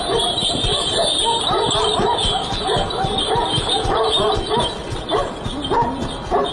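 Dogs barking and yelping, a string of short barks coming irregularly.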